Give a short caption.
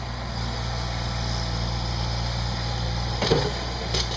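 Ditch Witch SK650 mini skid steer's engine running steadily as it works, with a few sharp knocks and clanks scattered through as broken concrete slabs hit and scrape the steel bucket.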